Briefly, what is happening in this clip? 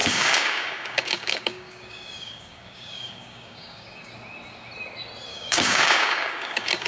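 CZ 457 MTR .22 LR bolt-action rifle with a Lilja barrel firing ELEY Match.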